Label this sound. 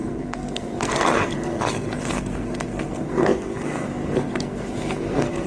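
chewing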